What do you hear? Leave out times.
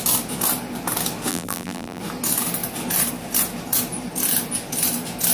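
Fabric scissors cutting through printed fabric: a faint, steady run of short snips as the blades close again and again along the outline.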